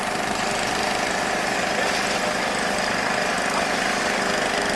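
Excavator's diesel engine running steadily while its bucket lifts a load of mud and aircraft wreckage.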